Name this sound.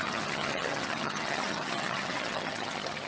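stream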